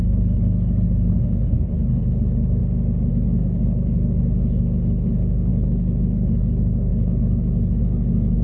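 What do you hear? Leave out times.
Steady low rumble of vehicle engines running close by in the street.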